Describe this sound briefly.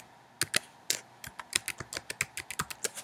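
Computer keyboard being typed on.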